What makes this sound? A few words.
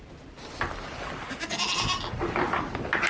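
goat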